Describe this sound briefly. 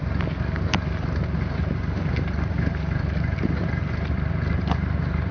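A tractor engine running steadily ahead as a low rumble, with scattered light clicks of cattle hooves on the asphalt road.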